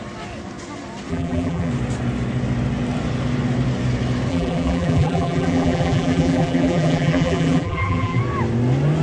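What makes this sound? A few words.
engine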